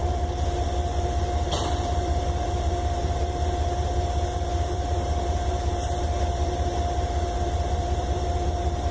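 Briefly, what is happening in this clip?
Amtrak passenger train rolling through a grade crossing, a steady low rumble.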